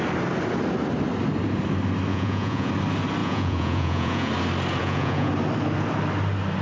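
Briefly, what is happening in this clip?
FDNY fire trucks driving past on an emergency response, sounding air horns and sirens over their running engines.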